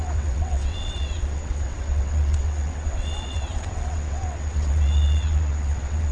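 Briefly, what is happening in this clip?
Birds calling.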